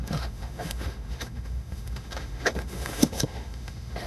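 Handling noise from a cardboard tool-kit box being moved and its flaps worked by hand: a few light taps and scrapes over a low rumble of hands on the phone.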